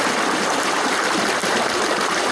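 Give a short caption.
Steady sound of a shallow, stony river running over its gravel bed, with a few faint clicks.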